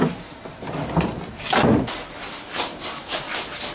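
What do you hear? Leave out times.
Microwave oven finishing its cycle: a steady hum fades away, three beeps sound.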